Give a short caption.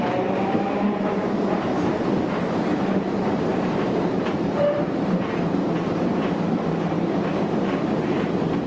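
Vintage wooden tram running along street track, heard from inside the car: a steady rumble of wheels and running gear with scattered clicks over the rails.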